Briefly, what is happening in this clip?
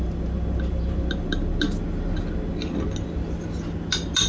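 Small scattered clicks as a plastic syringe with a metal needle is drawn full of hot sauce from a ceramic bowl.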